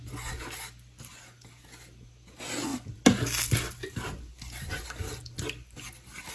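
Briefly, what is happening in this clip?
Wooden spatula stirring and scraping a watery tomato masala in a frying pan, with scattered knocks and taps of the spatula against the pan.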